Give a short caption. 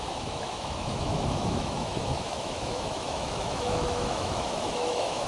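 Wind blowing through the treetop and buffeting an outdoor camera microphone, with leaves rustling. The noise is steady, with gusty rumbling underneath.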